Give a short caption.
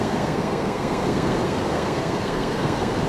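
Creek water rushing over a small rocky rapid, a steady wash.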